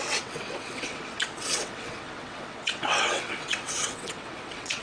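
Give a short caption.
Close-miked eating sounds.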